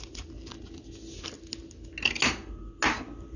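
Chrome trading cards being handled and shuffled by hand: faint rustling and sliding with small ticks, and two sharp clicks a little over half a second apart near the middle of the stretch.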